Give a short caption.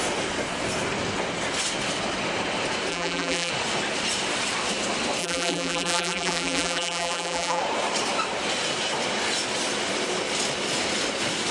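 Container freight train's flat wagons rolling past at steady speed, their wheels clattering along the track in a continuous, even noise.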